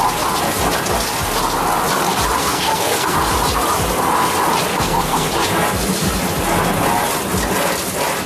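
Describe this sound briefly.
Handheld shower spraying very hot water over a wire bird cage in a bathtub: a steady rush and splash of running water that starts almost at once.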